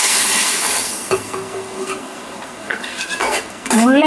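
Hot groundnut-oil tempering of mustard seeds, garlic, dried red chillies and curry leaves sizzling as it goes into a pot of sambar, the hiss strongest at the start and dying away within a couple of seconds, with a few clinks of the steel ladle against the pots. A voice comes in near the end, louder than the sizzle.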